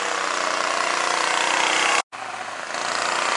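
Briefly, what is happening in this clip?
Predator 212cc single-cylinder four-stroke engine of a go kart with a torque-converter drive, running under throttle as the kart drives around, its pitch rising and falling with speed.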